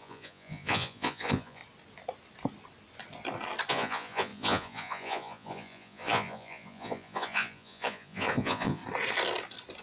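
Thick slime being kneaded and pressed by hand in a plastic storage box: irregular squishes and sharp pops, sparse at first and busier from about three seconds in.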